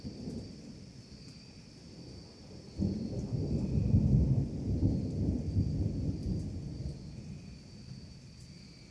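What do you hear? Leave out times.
Thunder rumbling in several rolling swells over steady rain.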